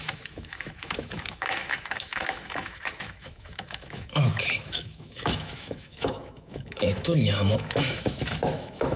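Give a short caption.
Hands working rubber hoses, clips and plastic connectors around a car's throttle body: scattered small clicks, knocks and rustles, with a few short muttered or grunted sounds from the mechanic.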